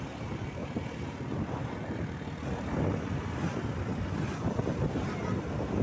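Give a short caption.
Wind buffeting the microphone over the steady engine and road noise of a moving vehicle.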